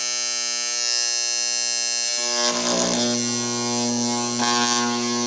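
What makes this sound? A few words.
electric engraver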